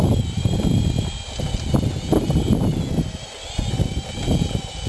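A radio-controlled scale bulldozer's drive motors and gearing whining faintly and steadily as it moves, under an irregular low rumbling like wind buffeting the microphone.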